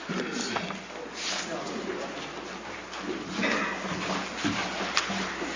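Handling noise picked up by a lectern microphone: scattered knocks and rustles from books and footsteps at the pulpit, over a faint room hush.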